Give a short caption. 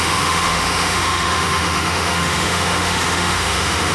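Diesel engine of heavy earthmoving machinery running steadily: a continuous low drone with a fainter steady whine above it.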